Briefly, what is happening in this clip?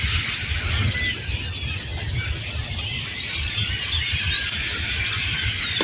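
A huge flock of small birds calling all at once: a steady, dense din of squeaky, high-pitched chirps and chatter with no pauses.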